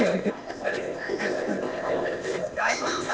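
Several people talking and calling out over one another in excited group chatter, with one voice louder about two and a half seconds in.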